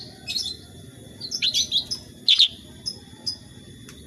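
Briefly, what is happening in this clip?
Black-headed bulbul (kutilang sutra) singing: scattered sharp chirps and quick rattling runs of notes.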